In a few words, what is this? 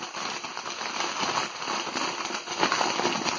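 newspaper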